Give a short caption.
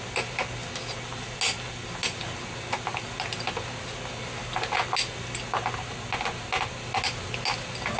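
Scattered sharp clicks and taps, irregular in timing, from a Phillips screwdriver working the small screw of a netbook's plastic memory-compartment cover.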